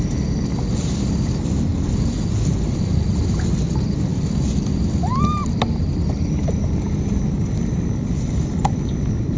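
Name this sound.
monkey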